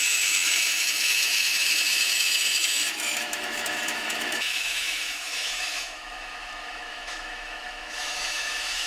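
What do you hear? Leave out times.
Vertical band saw cutting a flat sheet.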